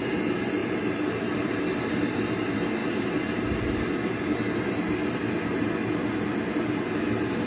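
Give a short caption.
MAP-gas torch burning with a steady, even rush, opened up high to heat a steel-to-copper compressor tube joint for brazing.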